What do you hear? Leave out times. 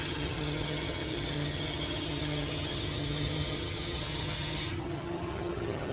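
Boatyard travel lift's engine running steadily.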